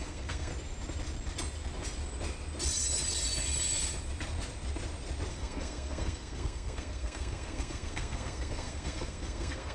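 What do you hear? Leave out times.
Freight train gondola cars rolling past close by: a steady heavy rumble of steel wheels on rail with clickety-clack over the joints.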